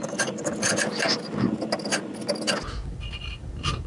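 Pencil writing on a poplar board: short, irregular scratching ticks as figures are marked. They are busiest in the first three seconds and thin out to a few faint ticks after that.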